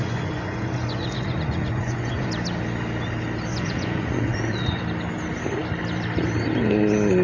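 Steady low hum of an engine running at a distance, with small birds chirping over it. A voice starts near the end.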